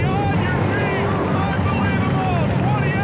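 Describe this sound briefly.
Several race car engines running in a low, steady rumble, mixed with indistinct voices of a crowd or announcer.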